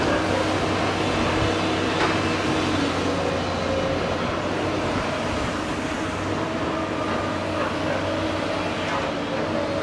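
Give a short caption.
Diesel engine of a JCB tracked excavator running steadily under load as it digs and swings a bucket of mud.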